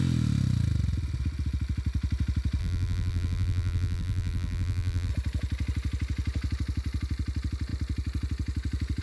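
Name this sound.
motorcycle exhaust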